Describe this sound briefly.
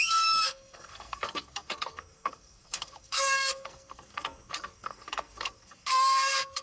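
24 mm wrench tightening a billet aluminium fuel filter cap on a Ford 6.0 Powerstroke diesel, turned down slowly on its O-ring.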